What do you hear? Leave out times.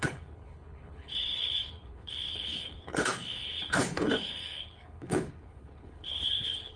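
Fire alarm horns sounding a drill evacuation signal after a pull station is activated.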